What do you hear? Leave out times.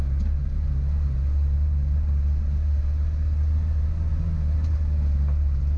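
Suzuki Jimny 4x4's engine running steadily while driving, a low drone whose pitch drifts a little.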